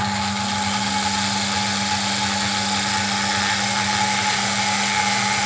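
Black & Decker 480 W electric drill starting abruptly and running steadily, spinning a pink grinding stone that is pressed against the end of a metal fishing-reel handle arm to grind it down. A constant motor hum sits under the grinding noise.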